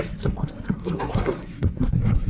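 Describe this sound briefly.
A small boat being rowed: water splashing and irregular knocks against the boat.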